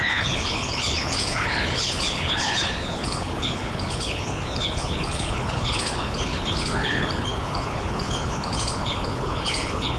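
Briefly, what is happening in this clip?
Many small birds chirping and calling at once, short high notes overlapping throughout.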